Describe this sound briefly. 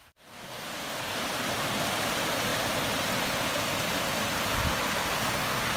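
Mountain stream rushing over rocks. A steadier flow comes first.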